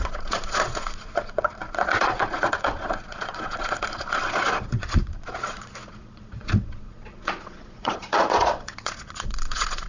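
Plastic shrink-wrap being torn off a trading-card hobby box and crumpled, in a run of irregular crinkling and ripping noises, the loudest rip about two seconds in. Later the cardboard box is opened and card packs handled, with more rustling.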